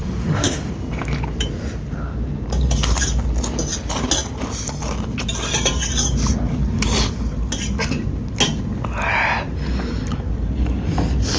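Spoons and forks clinking and scraping against steel plates as noodles are eaten, in short irregular clicks.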